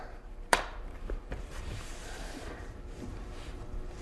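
Laptop bottom-cover clips snapping loose as a plastic spudger pries the cover up: one sharp click about a second in, then a couple of fainter clicks.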